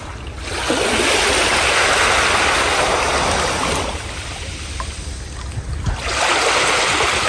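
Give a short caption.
Small waves of a calm sea lapping and washing onto a sandy shore.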